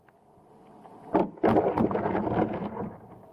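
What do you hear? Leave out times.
Water rushing and sloshing round an underwater camera housing on a moving bait boat, heard muffled through the housing. The noise comes in swells, with several sharp knocks.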